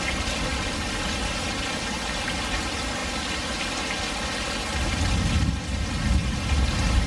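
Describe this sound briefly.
Steady rain pouring down, its drops splashing on a hard surface, with a low rumble swelling up now and then.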